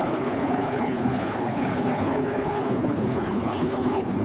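Several winged sprint cars' V8 engines racing on a dirt oval, their overlapping engine notes rising and falling in pitch as they pass.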